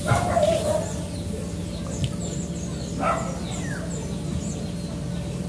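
Two-week-old kittens mewing: a short high mew just after the start and another about three seconds in, with faint high bird chirps in the background.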